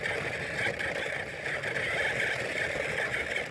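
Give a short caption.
Battery-powered ride-on toy car driving: the electric drive and the plastic wheels rolling on rough pavement make a loud, steady grinding whir.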